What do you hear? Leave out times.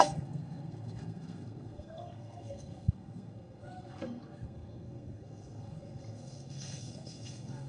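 A brief clatter early on as whole spices drop into an aluminium pressure cooker.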